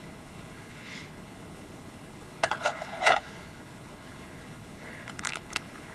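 Handling noise: two brief clusters of sharp clicks and taps, the louder about two and a half seconds in and a smaller one near the end, over a quiet steady background.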